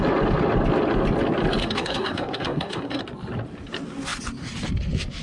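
1943 John Deere B two-cylinder tractor engine idling with a rhythmic clatter, then slowing into sparser, irregular firing knocks as it dies away after being shut off at the magneto.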